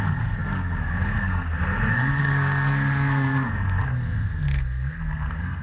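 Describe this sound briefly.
Snowmobile engine revving up and down over and over.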